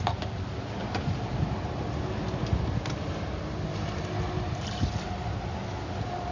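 Steady low outdoor rumble of wind and vehicle noise, with a few light clinks and knocks of plastic dishes being washed by hand and a brief splash-like hiss about four and a half seconds in.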